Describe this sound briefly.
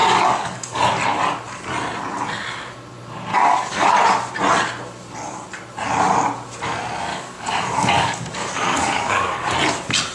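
Two Border Collie–Staffordshire terrier cross puppies play-growling in short, uneven bursts as they tug at a toy together. This is the growling of play tug-of-war, not aggression.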